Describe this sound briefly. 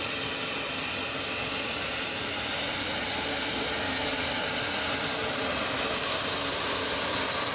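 Scale MD 600N RC helicopter with a model gas turbine and an electric ducted fan for the tail, in flight.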